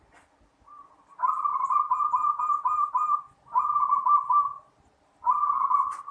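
Zebra dove cooing: three phrases of rapid, rippling coos, the first starting about one and a half seconds in and lasting about two seconds, the next two shorter.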